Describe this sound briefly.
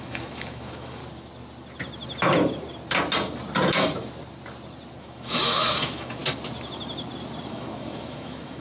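Scattered knocks and metal clanks as a person climbs into and moves about the steel work basket of a battery-powered orchard platform cart.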